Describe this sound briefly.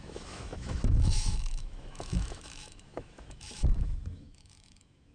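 Fishing reel being cranked and gear knocking against the kayak's hull as a fish is hooked and played on a rod.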